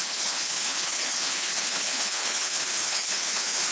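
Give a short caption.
Mountain water flowing.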